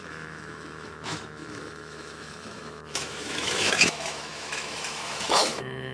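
Rough engine rumble for a toy monster truck driving off with a toy safe towed behind it on a string, with a few short louder bursts along the way. Near the end a steady droning tone starts.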